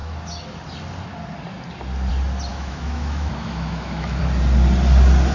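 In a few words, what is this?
vehicle engine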